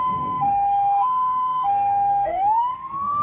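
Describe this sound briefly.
Several fire engine sirens sounding at once.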